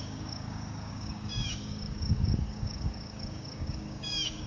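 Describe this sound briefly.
Outdoor insect chorus: a steady, high, pulsing insect trill.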